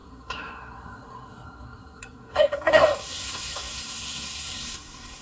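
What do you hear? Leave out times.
Diced carrots and chopped onion tipped from a plate into hot olive oil in a pot.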